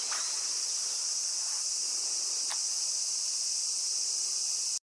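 Steady high-pitched drone of summer insects, with a couple of faint clicks; the sound cuts off abruptly near the end.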